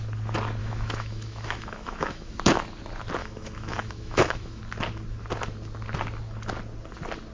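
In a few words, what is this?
footsteps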